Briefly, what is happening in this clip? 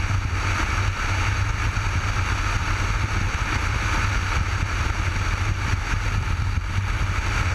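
Motorcycle riding at a steady road speed, heard from a helmet-mounted camera: a constant low drone under a steady rushing noise, with no changes in speed.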